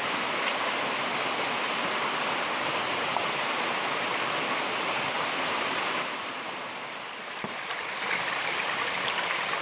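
A shallow rocky stream running: a steady rush of water, which drops a little for a moment about seven seconds in before coming back.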